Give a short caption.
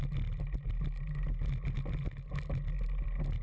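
Constant low rumble and rattling picked up by a handlebar-mounted GoPro Hero2 as a mountain bike rolls over a rocky trail, with frequent knocks from the tyres striking stones and wind on the microphone.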